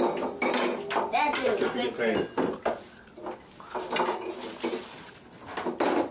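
Stainless steel mixing bowl and stand mixer metal parts clanking and knocking against each other and the counter as they are handled, a string of uneven metallic hits.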